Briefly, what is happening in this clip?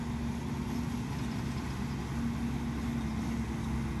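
Heavy diesel engine of earthmoving machinery running steadily under load.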